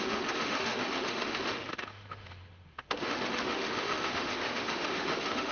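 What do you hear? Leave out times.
Toko 810 small offset printing press running at speed, a fast, dense, steady mechanical clatter of its cylinders and sheet feed.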